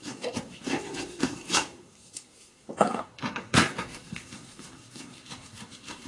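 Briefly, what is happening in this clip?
Screwdriver backing out motherboard screws inside the sheet-steel case of an HP Pro 3405 micro tower: irregular clicks, taps and short scrapes of the tool against the screws and metal chassis.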